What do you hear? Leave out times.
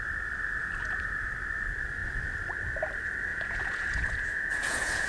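A chorus of frogs calling from the lake, heard as one steady, unbroken high trill.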